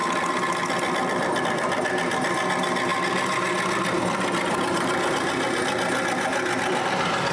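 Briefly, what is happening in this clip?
Wood lathe spinning a long cherry post while a turning gouge cuts it round: a loud, continuous chattering cut over the motor's steady hum.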